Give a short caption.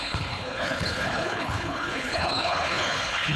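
Basketball game in a large gym: a ball bouncing on the hardwood floor amid players' and onlookers' voices, echoing in the hall.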